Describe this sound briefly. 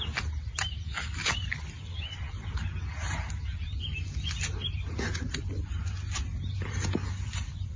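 A hoof pick scraping and prying packed dirt out of a horse's shod hoof.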